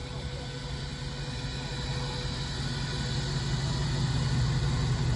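Engine of a 1940s coupe running at low speed as the car rolls up and past, its low steady note growing louder.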